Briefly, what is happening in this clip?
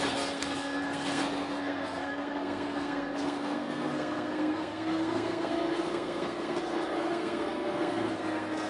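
Inside a moving Alexander Dennis Enviro200 single-deck bus.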